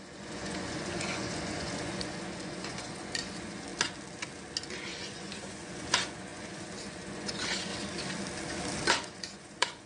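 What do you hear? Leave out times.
Raw rice with diced bell pepper and onion sizzling as it fries in butter in a stainless steel pot, toasting before the water goes in, while a slotted metal spoon stirs it, with irregular scrapes and clicks of the spoon against the pot.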